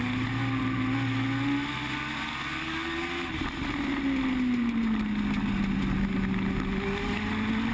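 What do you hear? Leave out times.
Legend car's Yamaha 1200 cc four-cylinder motorcycle engine, heard from inside the cockpit while racing laps on a short oval.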